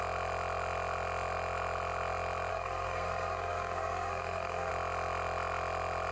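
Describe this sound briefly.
Heyner Big Air 40L 12V air compressor running steadily under load as it inflates a flat van tyre, a constant mechanical drone.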